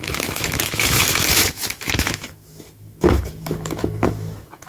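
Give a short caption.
Plastic packaging wrap crinkling as the Chromebook's detachable keyboard cover is pulled out of it.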